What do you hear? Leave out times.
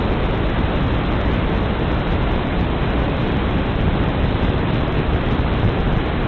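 Loud, steady hiss of static with no engine or motor tone in it, as from the empty audio channel of an analog FPV video link.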